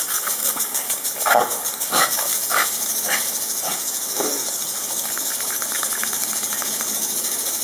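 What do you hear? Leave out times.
A dog barks and yips in short bursts as it snaps at a lawn sprinkler's water jet.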